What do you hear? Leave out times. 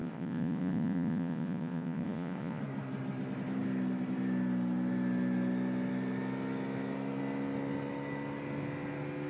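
MZ ETZ 250's single-cylinder two-stroke engine under way.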